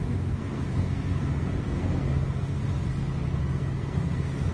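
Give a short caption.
Passenger ferry's engine running with a steady low hum, over a constant rush of water from the boat's wake.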